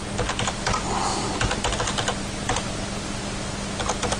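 Computer keyboard being typed on in short, irregular runs of key clicks, over a low steady hum.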